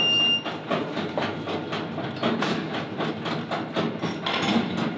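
Slaughterhouse stunning-line machinery: a steady high beep for about the first second, over rapid, uneven clanking and rattling of the metal roller conveyor and restrainer as a stunned lamb is moved through.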